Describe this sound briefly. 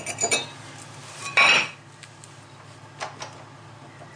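Hammer blows on a 2005 Chevy Aveo's rusted front brake rotor to break it free of the hub: sharp ringing metal strikes in four runs of several blows each, with short pauses between.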